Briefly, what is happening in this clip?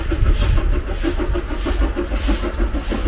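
Steam locomotive approaching, its exhaust chuffing in an even beat that grows louder as it nears.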